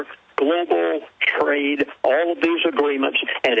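Speech only: a man talking continuously, with narrow, radio-like sound.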